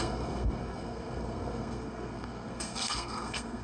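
Handling noises: a sharp click just after the start, a soft low thump, then a brief light clatter about three seconds in as a card of rhinestone clip earrings is set down on a table.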